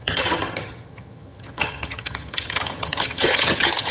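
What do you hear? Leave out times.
Slime squeezed by hand out of plastic piping bags.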